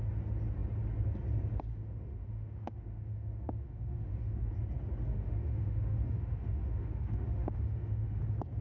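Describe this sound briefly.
Indian Railways express train running at speed, heard from inside the coach: a steady low rumble of wheels on track and rushing air, with occasional sharp clacks.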